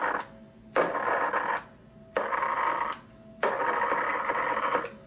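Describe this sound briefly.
High-voltage circuit driven by a microwave oven transformer, buzzing and sparking, switched on and off over and over.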